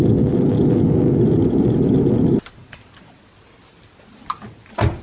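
Low vehicle rumble for about three seconds that cuts off abruptly. It is followed by a few light knocks and one louder thump near the end.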